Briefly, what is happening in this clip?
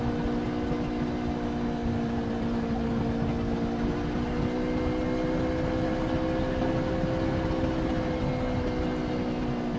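Motorcycle engine running under way.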